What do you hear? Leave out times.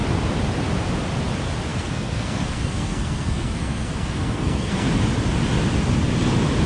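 Heavy surf breaking and washing on the shore, with wind on the microphone.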